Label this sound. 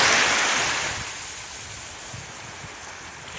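sea waves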